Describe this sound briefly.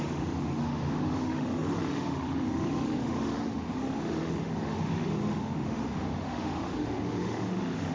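Several BriSCA F1 stock cars' V8 engines running hard in a race, their pitch rising and falling as they rev through the bends and down the straights.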